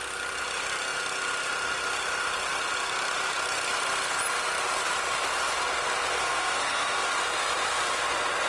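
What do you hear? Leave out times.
A snowblower's engine runs steadily while a diesel locomotive pushing a snowplough wagon approaches, its engine growing steadily louder.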